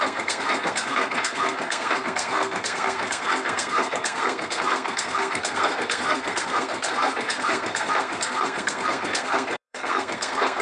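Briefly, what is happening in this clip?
Ruston Hornsby stationary diesel engine running steadily with a regular beat.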